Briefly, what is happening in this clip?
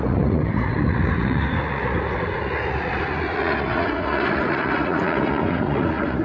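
Two T-33 jet trainers' turbojet engines passing overhead in formation: a steady jet rush with a whine that slowly falls in pitch as they go by.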